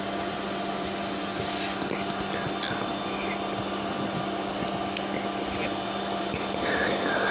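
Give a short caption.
A steady, even hum runs throughout, with a few faint clicks now and then.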